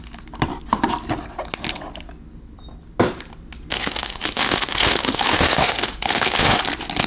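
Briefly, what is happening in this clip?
Cellophane shrink wrap being torn and peeled off a trading-card hobby box, in scattered crackles.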